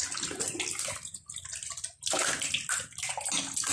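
Hands squelching and sloshing whole chickens through a liquid chermoula marinade of oil, butter and herbs in a large metal pot: irregular wet squishes, a pause about one and a half seconds in, then busier again toward the end.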